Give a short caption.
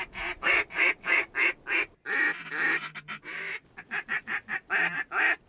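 Goose honking and duck quacking in rapid runs of calls, coming in bursts with short breaks.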